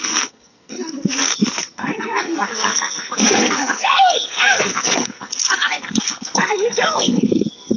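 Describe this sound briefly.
Domestic ducks quacking over a running clatter of small clicks and knocks.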